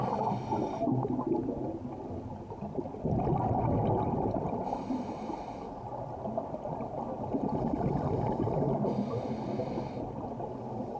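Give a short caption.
Scuba regulator breathing heard underwater.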